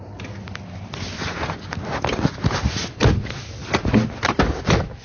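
Rear seat cushion of a 2019 Honda Ridgeline being flipped up: a run of clicks and knocks from the seat's latch and hinge, the loudest a little past halfway, with rustling of the seat being handled.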